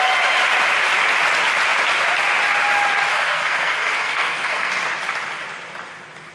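Audience applause, steady at first, then dying away over the last two seconds or so.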